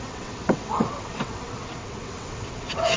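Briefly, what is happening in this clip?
Honeybees buzzing around an open barrel top bar hive, with about five sharp wooden knocks as empty top bars are laid onto it.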